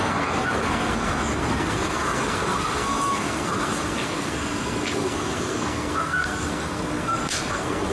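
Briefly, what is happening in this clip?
Outdoor park ambience beside a pond.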